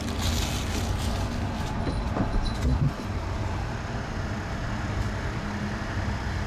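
A steady low rumble, with a few sharp knocks about two and a half seconds in.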